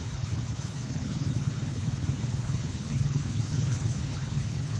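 A steady low rumble of background noise, with no distinct calls or knocks.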